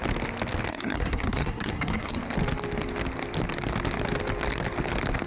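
Heavy downpour of rain: a dense, steady hiss full of sharp, close drop impacts pattering on surfaces.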